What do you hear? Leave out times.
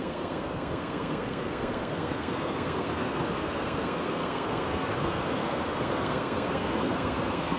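Swift, shallow creek water rushing steadily over a rocky riffle.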